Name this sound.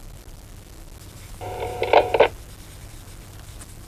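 answering machine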